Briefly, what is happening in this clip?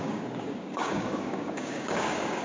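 Badminton rackets striking a shuttlecock in a fast doubles rally.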